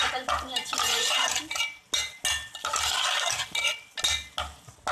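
A metal spoon scraping and knocking against a steel pot while stirring minced meat frying with spices. The scraping comes in bursts, broken by several sharp knocks of spoon on metal.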